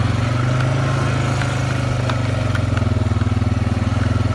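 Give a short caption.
Honda ATV's engine running steadily at low revs as it crawls over rock and brush, with scattered crunches and clicks of the tyres and rack on stone and branches.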